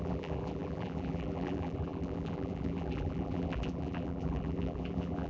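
Electric drum-type chicken-plucking machine running: a steady motor hum under a continuous irregular clatter.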